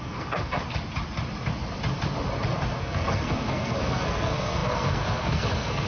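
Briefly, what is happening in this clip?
15-inch-gauge steam train passing close by.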